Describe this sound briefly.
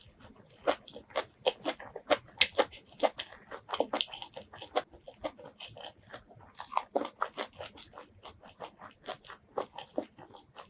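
Close-miked eating of fried chicken: many short, sharp crunching bites and chewing, irregular throughout.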